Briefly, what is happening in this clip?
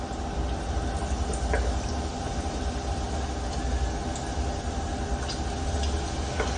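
Battered cauliflower pieces frying in hot oil in a saucepan.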